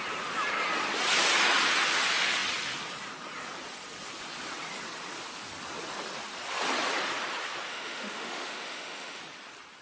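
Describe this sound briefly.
Ocean surf: waves washing ashore.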